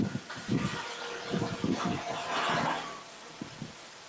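Indistinct voices of people praying aloud, with one voice held longer for about half a second near the middle.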